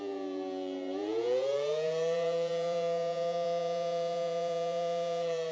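Federal Signal SD-10 electromechanical outdoor warning siren wailing on the Attack signal. Its tone slides down, rises again about half a second in, holds steady for about three seconds, and starts falling near the end.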